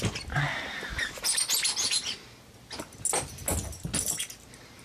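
A small dog toy being thrown and a small dog scrambling after it: a short clatter about one and a half seconds in, then a few separate sharp clicks and knocks.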